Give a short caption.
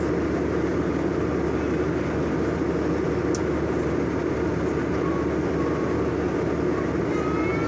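Steady rumble of a jet airliner's cabin in flight: engine and rushing-air noise, even and unbroken.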